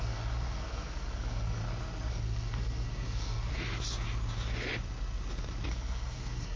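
Outdoor lakeside ambience: a steady low rumble under small birds singing, with a quick run of high falling notes near the end. Two short rustles come about four and five seconds in.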